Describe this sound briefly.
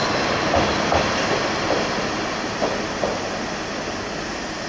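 Two-car KiHa 40 diesel railcar train passing, its engines running and wheels clattering over crossover points.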